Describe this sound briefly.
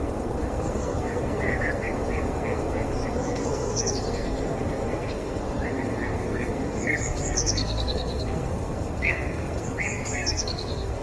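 Wild birds singing.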